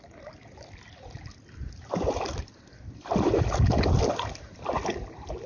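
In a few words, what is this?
water splashing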